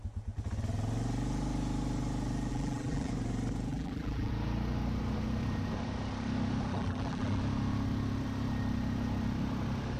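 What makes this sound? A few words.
ATV engine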